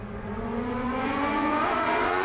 Jacksons Ln, Scarborough, UK - olivers mount road racing 2021 ...
bob smith spring cup ... olympus LS 14 integral mics ... running in some sort of sync with the other recordings ... from F2 sidecars to classic superbikes practices ... an extended ... time edited recording ...
22 May 2021, ~11:00